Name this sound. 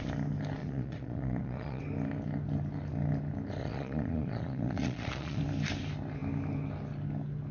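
cat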